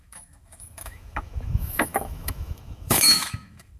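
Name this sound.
rifle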